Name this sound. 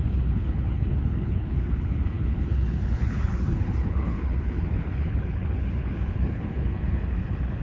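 vehicle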